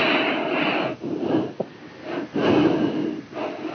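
Slow, deep human breathing while the palms are pressed hard together. There are two long breaths, one at the start and one about two and a half seconds in, each lasting about a second.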